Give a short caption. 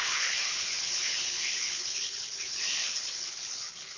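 Hot frying oil poured over cumin seeds and whole dried red chillies, sizzling and hissing hard as the tadka cooks.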